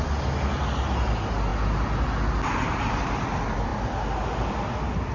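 Outdoor road traffic noise: a steady low rumble, with a vehicle passing and its noise swelling about two and a half seconds in, then fading.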